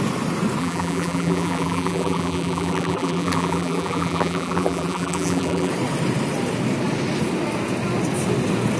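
City bus driving slowly past close by, its engine and tyres running steadily over the street traffic.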